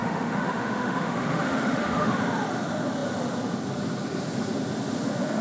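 Howling wind: a steady rush with a faint whistle that slowly rises and falls, twice.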